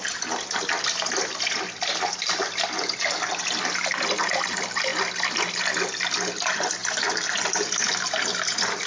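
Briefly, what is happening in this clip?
Water from an aquarium submersible pump's outlet pipes splashing and trickling steadily into the tank, full of small crackles and bubbling. A faint low hum runs underneath.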